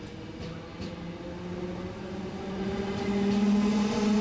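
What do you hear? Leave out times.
ÖBB S-Bahn electric multiple unit pulling out of the platform, its drive whining in several tones that rise in pitch and grow steadily louder as the train accelerates.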